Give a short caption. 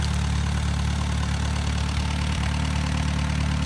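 1942 Allis-Chalmers Model C tractor's four-cylinder engine running steadily while towing a dead tree on a chain.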